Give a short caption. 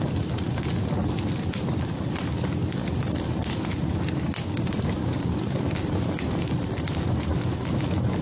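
Firewood burning in a stove's open firebox: faint crackling with scattered sharp pops, a few of them louder, over a low steady rumble.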